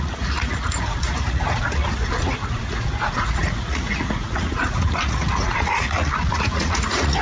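Two dogs play-fighting, making short dog vocal noises amid scuffling; the loudest noises come about five and a half seconds in.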